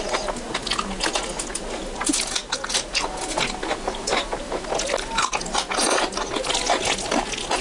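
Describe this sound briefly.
Close-up wet chewing and lip smacks from eating oily masala rice by hand, with squelching as fingers knead the rice into balls. Many irregular sharp clicks and smacks.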